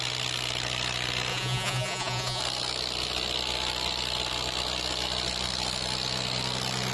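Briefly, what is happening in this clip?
Diesel tractor engines, a Kubota among them, running flat out and steady under heavy load as two tractors hitched back to back pull against each other in a tug-of-war. The pitch holds with no revving or let-up.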